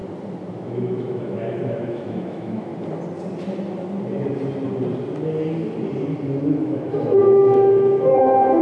Nida, Lithuania - Marijos Church Interior
Recordist: Tamar Elene Tsertsvadze
Description: On a sunny day inside the church. Ceremony of Christening. Recorded with ZOOM H2N Handy Recorder.